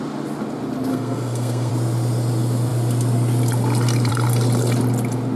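Stainless steel wall-mounted drinking fountain running: a stream of water splashing into the metal basin, with a steady low hum from the unit that starts about half a second in and stops near the end.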